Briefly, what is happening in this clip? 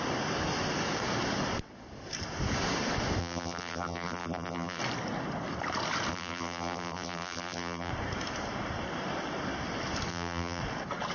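Sea water washing and lapping against a rock ledge, with wind buffeting the microphone.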